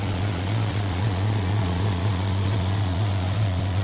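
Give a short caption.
Kubota MU5501 55 hp diesel tractor powering a Punni multi-crop thresher at work.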